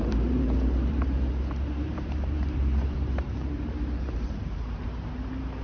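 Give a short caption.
Road traffic.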